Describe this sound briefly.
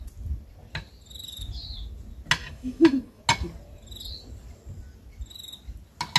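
A fork and spoon clinking and scraping against a plate of food.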